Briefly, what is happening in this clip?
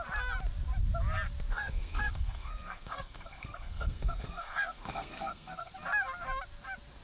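A flock of Canada geese honking and clucking as it comes in, many short calls overlapping.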